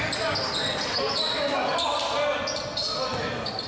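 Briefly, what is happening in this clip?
Basketball game in a gymnasium: a ball bouncing on the hardwood floor amid players' and spectators' shouting, echoing in the large hall.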